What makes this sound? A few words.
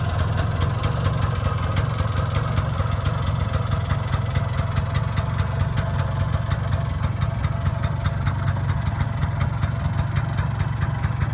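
microcar engine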